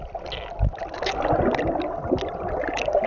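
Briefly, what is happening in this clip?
Underwater river noise heard through a submerged camera: a muffled rushing and gurgling of water with scattered sharp clicks and knocks.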